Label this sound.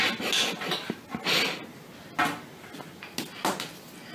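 baby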